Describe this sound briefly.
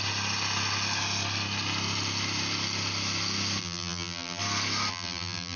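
Petrol-engine vibratory plate compactor running steadily as it tamps loose soil and gravel, with a constant low drone from the engine and the shaking plate.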